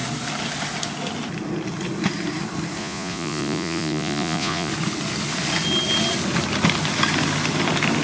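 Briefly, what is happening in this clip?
Mammotion Luba 2 robot lawn mower running through very tall grass on a slope, its motors keeping a steady hum over a continuous hiss and not slowing under the load.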